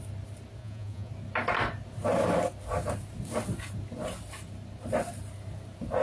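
Hands working dough in a bowl, with a wooden spoon stirring and then being set down on the worktop with a sharp knock about one and a half seconds in. Soft kneading and scraping sounds follow, then another clatter near the end.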